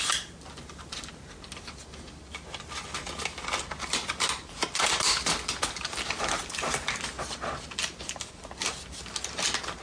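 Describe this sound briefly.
Irregular clicks and knocks of hard plastic toy parts being handled and worked apart: the plastic head frame and eye mechanism of a FurReal Friends Torch dragon, with a few sharper knocks among them.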